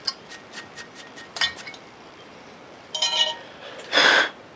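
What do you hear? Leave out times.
Irregular clinks, clatters and scrapes of metal parts being handled: a drilled aluminium block, a steel C-clamp and an angle plate knocking on a drill press table strewn with aluminium chips.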